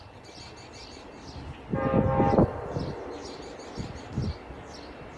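Birds chirping rapidly and continuously. About two seconds in, a louder pitched sound lasts under a second and ends in a sharp knock.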